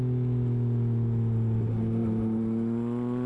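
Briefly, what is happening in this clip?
Yamaha MT-09's inline three-cylinder engine running through a Revoc SP full exhaust system under way. The revs rise and fall continuously, with sudden steps in pitch several times as it changes gear.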